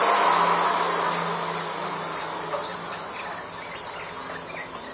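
Caged sunbird giving a few faint, short, high chirps about halfway through, over a steady hiss and a low hum.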